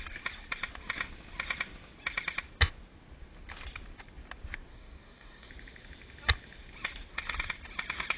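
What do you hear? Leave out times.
Airsoft gunfire: repeated rapid bursts of clicking shots.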